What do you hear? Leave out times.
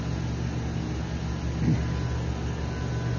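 Steady hum of a running Hilliard chocolate enrobing line, its motors and conveyor belt carrying into the cooling tunnel: an even, low machine drone with a faint steady whine above it.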